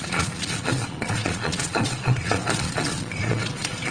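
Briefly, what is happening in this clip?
Pestle grinding garlic, shallots and kencur with salt against a stone mortar (cobek): continuous scraping and crushing with many small clicks of the pestle on the stone.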